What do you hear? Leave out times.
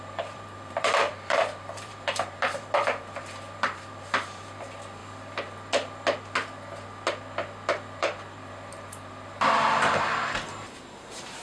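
Thick chocolate cake batter being poured and worked out of a ceramic bowl into a loaf pan.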